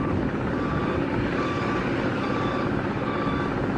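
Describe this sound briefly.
Komatsu mini excavator's diesel engine running under load as it digs.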